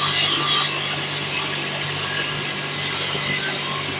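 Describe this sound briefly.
Cylinder head of an Isuzu forklift engine being lifted off the block.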